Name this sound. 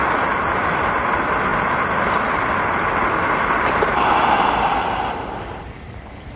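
gas stove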